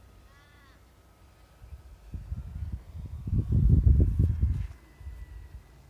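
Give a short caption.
A bird calling.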